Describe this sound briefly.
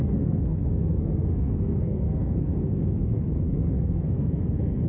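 Airbus A320-200 cabin noise during the takeoff roll: the jet engines at takeoff thrust and the airframe rolling down the runway, a loud, steady, low rumbling noise heard from a seat over the wing.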